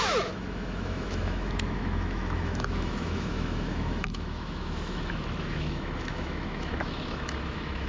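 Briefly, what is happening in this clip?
Husqvarna T540i battery chainsaw cutting.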